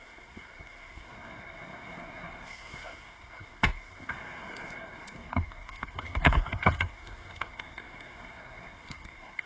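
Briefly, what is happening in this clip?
Scuba diver's regulator breathing heard underwater.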